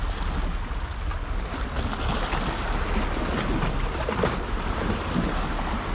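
Wind buffeting the microphone over sea waves washing against a rock ledge, a steady rumbling noise, with a few faint clicks in the middle.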